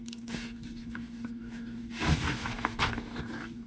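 Handling noise from a multimeter test probe and thin microphone cable being moved and touched to a quarter-inch phone plug: a rustle about two seconds in and a short click about a second later, over a low steady hum.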